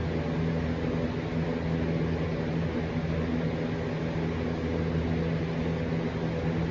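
Steady low hum with a faint even hiss from a household machine running in a small room.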